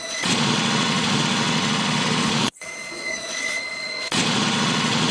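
Small electric motor of a toy model tractor running with a steady hum. It cuts out and restarts twice, and a higher steady whine joins it about two and a half seconds in for a second or so.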